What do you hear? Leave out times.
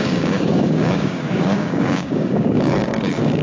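Motocross bikes' engines running, mixed with wind buffeting the microphone.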